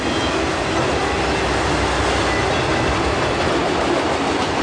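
Freight train of autorack cars rolling past, making a steady, loud rolling noise of steel wheels on the rails.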